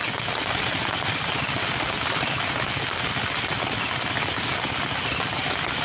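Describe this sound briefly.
Steady rain falling.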